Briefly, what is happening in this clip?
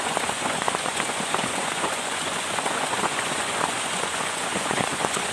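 Heavy rain falling steadily on a plastic tarp shelter, a dense, even patter of drops with no let-up.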